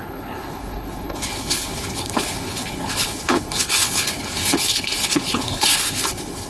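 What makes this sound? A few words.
tissue paper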